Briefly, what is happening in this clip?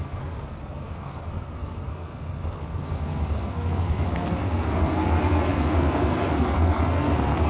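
A moving train heard from inside the carriage.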